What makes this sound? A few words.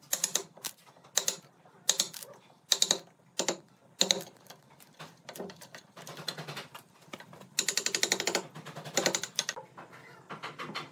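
angle grinder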